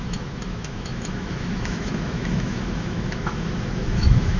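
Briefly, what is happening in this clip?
Tobacco pipe being lit with a Zippo lighter: quiet draws on the pipe with faint small ticks.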